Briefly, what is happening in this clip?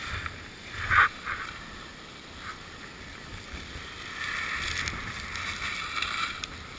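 Skis scraping and hissing over packed snow, swelling and fading with each turn.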